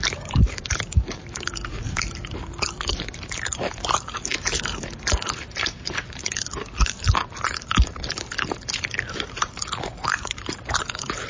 Sound effects > Objects / House appliances
FOODEat Chew crunch break crush crush food grind eat constant
chewing a crunchy, crushing banana, mashed and ground, producing a slight echo with each bite.